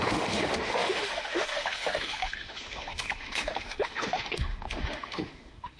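Water splashing and sloshing beside a kayak, loud at first and dying down over a few seconds, with scattered knocks and clicks.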